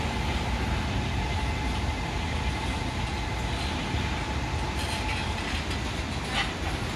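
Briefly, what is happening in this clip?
Freight train of tank wagons rolling steadily past close by: a continuous rumble of wheels on rail, with scattered sharp clacks as wheels pass over rail joints.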